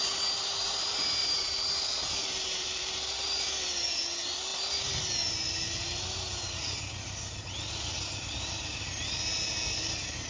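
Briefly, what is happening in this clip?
Corded electric hand drill with a long wood bit boring into the hardwood timber of a wooden fishing boat's bow. The motor whines under load.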